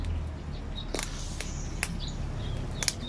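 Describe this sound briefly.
Small dogs panting and sniffing close by, with a few short, louder sounds scattered through.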